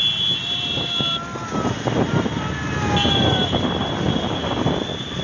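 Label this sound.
vehicle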